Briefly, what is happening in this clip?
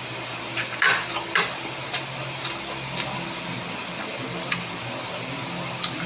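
Close-up eating sounds of a man eating steamed okra with his fingers: scattered sharp clicks and smacks from chewing and lips.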